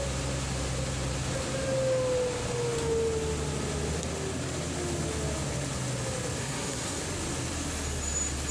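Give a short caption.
Transit bus engine and drivetrain heard from inside the passenger cabin, a steady low rumble.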